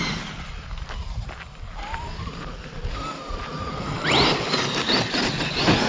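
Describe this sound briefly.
Electric motor of a Traxxas RC monster truck whining up in pitch several times as it accelerates hard.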